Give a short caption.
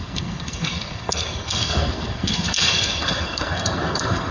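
Irregular light ticks and clinks from the metal rigging of swinging aerial straps.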